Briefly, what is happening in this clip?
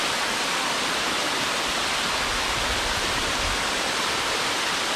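A 17-metre curtain waterfall running steadily, its water falling in thin sheets over rock ledges and splashing onto a rocky creek bed, making an even, unbroken rush.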